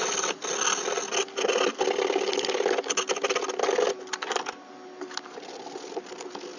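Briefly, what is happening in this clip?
A poplar lure blank clamped in a vise being hand-sanded with a strip of sandpaper.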